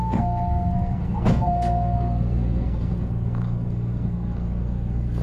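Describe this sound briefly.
Metro Cammell EMU train slowing to a stop and standing at the platform, heard from inside the car as a steady low electrical and mechanical hum.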